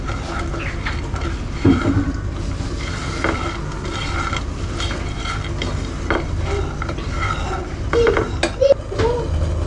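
Silicone spatula stirring and scraping chopped nuts around a nonstick frying pan, with a few light knocks against the pan. Near the end, a voice starts up.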